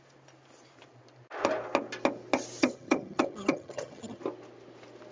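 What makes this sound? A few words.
hand tool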